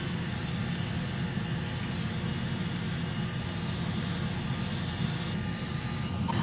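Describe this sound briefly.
Steady hiss over a low hum from the soldering bench as solder is wicked off a MOSFET's pins with desoldering braid and a soldering iron.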